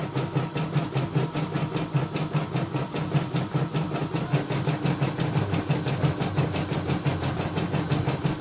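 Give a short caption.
CNY E960 computerized embroidery machine stitching a design, its needle going in a fast, even rhythm of strokes over the steady running of its motor.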